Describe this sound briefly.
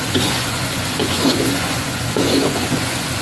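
Long beans and tempeh sizzling in an aluminium wok while a wooden spatula stirs them, with irregular scrapes and taps of the spatula against the pan over a steady frying hiss.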